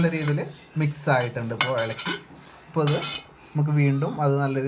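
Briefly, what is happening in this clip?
Metal spoon stirring and scraping against the inside of a steel cooking pot, with clinks against the rim, as a thick soya-chunk and potato curry is mixed.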